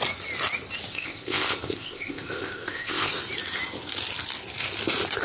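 Hands working dry, crumbly soil and dead leaves: quiet, irregular crunching and rustling.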